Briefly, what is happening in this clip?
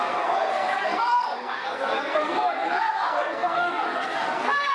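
Indistinct chatter of several voices talking over one another, steady throughout, with no single voice clear enough to make out words.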